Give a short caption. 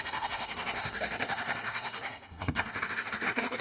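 Hand tool scraping and rubbing on an aluminium air-compressor crankcase in short bursts of quick strokes.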